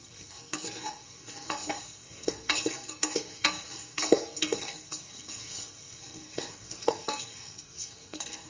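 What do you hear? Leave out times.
A spatula stirring and scraping against a stainless steel pot.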